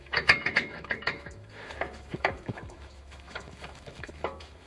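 Metal suspension parts clanking and knocking as a broken CV axle and steering knuckle are worked loose by hand, with a quick run of knocks at first and scattered clanks after.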